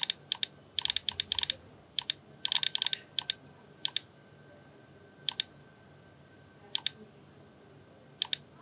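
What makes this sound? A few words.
mouse and keyboard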